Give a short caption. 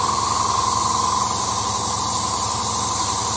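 Airbrush spraying: a steady, unbroken hiss with a low hum underneath.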